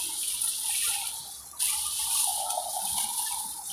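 Dry grass and stalks rustling as they are pulled and pushed aside by hand, with a sudden fresh burst of rustling a little under two seconds in.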